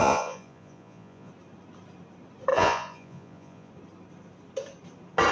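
Spatula knocking against a metal saucepan while sauce is scooped out of it: three sharp clanks with a short ring, and a lighter tap just before the last.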